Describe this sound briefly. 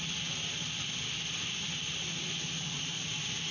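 IPX6 water-jet test chamber running: a powerful jet from a 12.5 mm nozzle sprays against the glass walls with a steady, even hiss. A low steady hum runs underneath.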